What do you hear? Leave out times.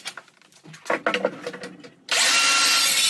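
Carpentry work on wood framing: scattered clicks.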